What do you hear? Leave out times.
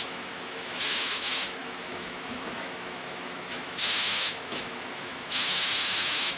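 Gravity-feed air spray gun hissing in bursts as the trigger is pulled and released while spraying paint.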